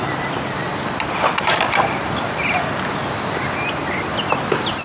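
Outdoor softball-field ambience with several sharp knocks and taps, bunched a little over a second in and again near the end. The sound cuts off abruptly just before the end.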